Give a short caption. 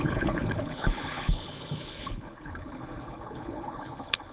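Scuba diver breathing underwater through a regulator.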